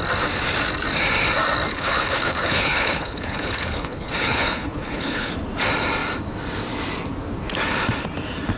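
Fishing reel being cranked, a whirring that swells and fades with each turn, about three turns every two seconds. Two short sharp knocks near the end.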